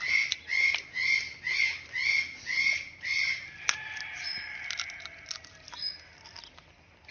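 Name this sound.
parrot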